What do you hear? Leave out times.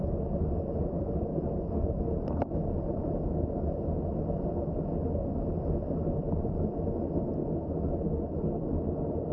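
Steady wind rushing and buffeting over the microphone of a camera riding along on a moving bicycle, a low unbroken rumble.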